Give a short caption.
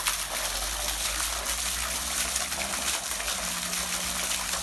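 Running water, a steady noise that slowly grows louder.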